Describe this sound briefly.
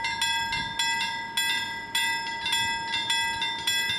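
Level-crossing warning bells ringing continuously, rapid even strokes on a metallic bell, warning that a train is approaching the closed crossing.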